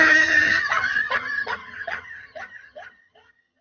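High-pitched laughter: one long held cry, then a run of short 'ha' pulses, about two and a half a second, each falling in pitch and fading away.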